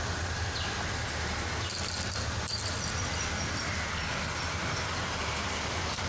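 Outdoor ambience: a steady low rumble with faint insect chirping, and a few sharp clicks about one and a half to two and a half seconds in.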